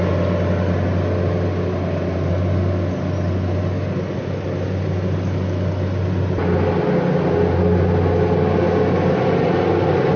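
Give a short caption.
Backhoe dredge's diesel engine running with a steady low drone.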